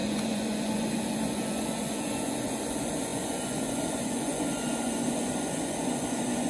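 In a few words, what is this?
hot air station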